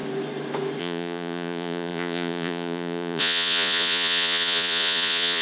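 MIG welder humming with a few light clicks, then the welding arc crackling and hissing loudly for about two seconds before it stops suddenly and the hum carries on.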